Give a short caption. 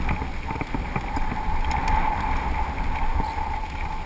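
Mountain bike riding over gravel singletrack: tyres crunching on loose stones, the bike rattling over bumps, and wind buffeting the camera microphone, with a hum that swells and fades.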